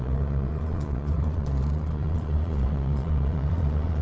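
Inside the cab of a 2011 Volkswagen Caddy van on the move: a steady low rumble of engine and road noise.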